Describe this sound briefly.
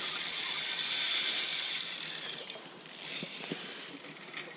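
Spinning reel being cranked in spells, a light whir with gear ticks, over a hiss of moving water.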